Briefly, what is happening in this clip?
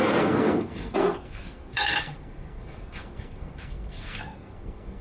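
A few irregular rubbing and knocking sounds.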